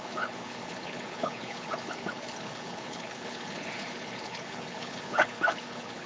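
Ancona ducklings peeping softly in short, scattered chirps, with two louder peeps close together near the end.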